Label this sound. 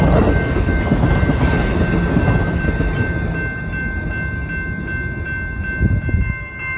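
passenger train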